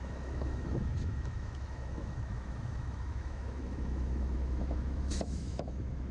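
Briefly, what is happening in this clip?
Heavy-truck diesel engines running with a steady low rumble, a faint steady whine above it, and scattered short knocks.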